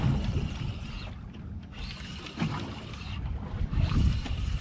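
Wind buffeting the microphone and choppy water lapping against a small boat's hull, swelling and easing a few times.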